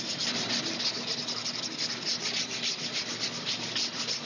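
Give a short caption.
Hand block-sanding of cured body filler on a car's quarter panel: quick, even back-and-forth rasping strokes of sandpaper.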